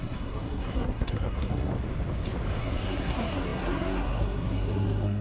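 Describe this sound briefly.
Wind buffeting an action camera's microphone on a fast downhill bicycle ride, with the wheelie bike's tyres rumbling over paving and frequent rattling knocks from bumps.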